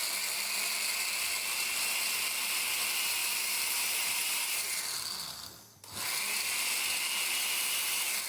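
Countertop electric blender running with a steady high whine, blending pomegranate seeds with water and sugar; it stops for a moment about six seconds in and starts again.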